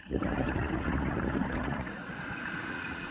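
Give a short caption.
A scuba diver breathing through a regulator underwater.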